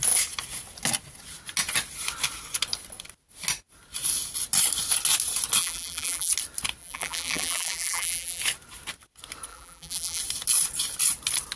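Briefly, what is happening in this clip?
Paper rustling and crinkling as old book pages and crumpled brown packing paper are folded and pressed by hand. It comes in irregular bursts with a few short pauses.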